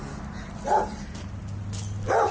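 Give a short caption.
A dog barking.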